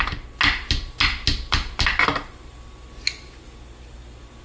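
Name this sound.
hammer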